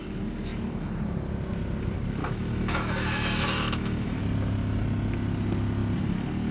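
Compact pickup's engine running under an open hood with a steady low drone that grows stronger about halfway through, and a brief hiss about two and a half seconds in.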